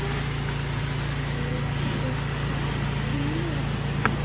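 A steady low motor hum, like an engine running, with one sharp click near the end.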